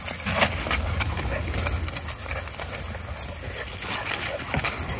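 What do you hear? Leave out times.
Two small terrier-type dogs running and playing on grass: an irregular patter of paws and rustling.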